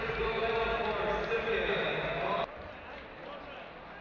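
Echoing speech over a loud background that cuts off abruptly about two-thirds of the way in. A quieter arena background with a few faint clicks follows.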